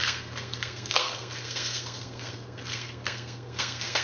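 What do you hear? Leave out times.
Package being opened and handled by hand: plastic wrapping crinkling and rustling, with sharp clicks and knocks of small hard parts.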